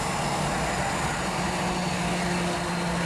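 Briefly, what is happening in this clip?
Boeing 737 jet engines running at low taxi power: a steady whine and rush that never spools up to takeoff thrust.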